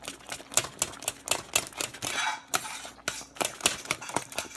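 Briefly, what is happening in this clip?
Metal ladle clinking and scraping against a steel pot while stirring okra sauce.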